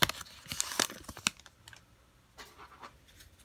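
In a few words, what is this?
card pack wrapper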